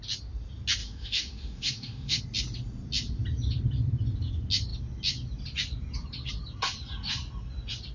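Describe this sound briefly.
Pied fantail calling.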